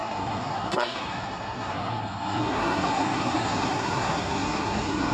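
Diesel truck engines running, one rising in pitch about two and a half seconds in and holding at higher revs as a recovery truck works its crane or winch. A single short sharp pop about a second in.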